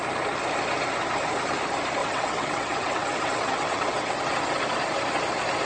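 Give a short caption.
Truck-mounted crane's engine running steadily, an even drone with no changes.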